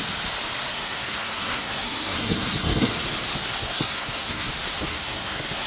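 Heavy rain falling steadily, a dense even hiss, with a stream of runoff pouring off the edge of a concrete overpass deck onto the pavement. A couple of low thumps come about halfway through.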